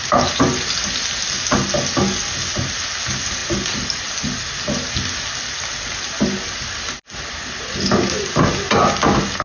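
Sliced onions frying in hot oil in a nonstick wok with a steady sizzle, stirred with a wooden spatula that scrapes and knocks against the pan; the stirring strokes come more often near the end. The sound breaks off for an instant twice.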